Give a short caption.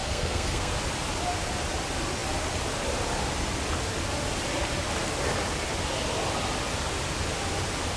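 Steady, even rushing noise of an indoor swimming-pool hall, the hiss of running water and ventilation with a low rumble underneath.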